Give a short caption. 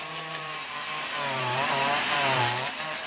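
Chainsaw cutting into wood, its motor pitch repeatedly rising and falling as the chain bites and frees in the log.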